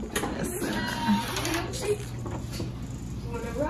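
A door latch clicking and a door being pushed open, with a couple of clicks in the first second, against quiet voices and a steady low hum.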